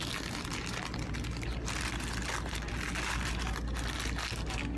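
Steady low background hum with scattered clicks and rustles throughout.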